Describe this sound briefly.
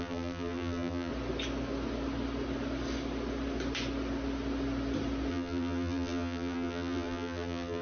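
Steady low hum of a running kitchen appliance.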